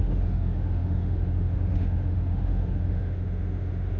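Truck cab interior at motorway speed: steady engine drone with road and tyre rumble.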